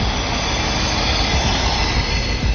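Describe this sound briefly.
Mercedes 420SEL's 4.2-litre V8 running, heard close at the open engine bay as a loud steady hiss with a low rumble underneath.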